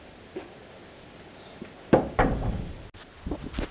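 A loud wooden thump about two seconds in, followed by several knocks and clatters as a timber bed-frame side is put down and handled. Near the end come more bumps as the camera is handled.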